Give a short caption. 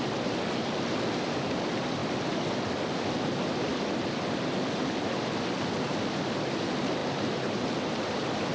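Steady rushing of whitewater in a creek rapid, the river running at about 1820 cfs.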